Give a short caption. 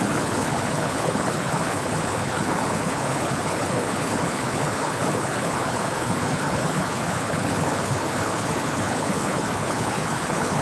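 Hozu River flowing steadily, an even, unbroken rush of water, with a thin, steady high cicada drone behind it.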